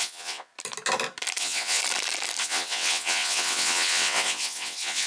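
Plastic surprise bag crinkling and rustling as it is opened and handled, in short bursts at first, then nearly continuous from about half a second in.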